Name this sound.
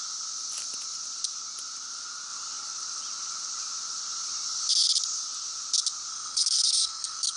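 cicada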